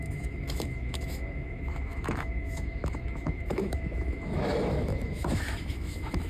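Handling noise from jewelry-making supplies: a few light clicks and knocks as small items are picked up and set down on a cloth-covered table among plastic boxes, the sharpest about three seconds in, with a brief rustle just after. A faint steady high-pitched tone runs underneath.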